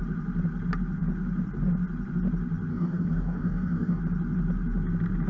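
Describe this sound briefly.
Gyroglider moving along the ground with its rotor turning: a loud, steady drone with a constant hum and rushing noise that holds the same pitch throughout.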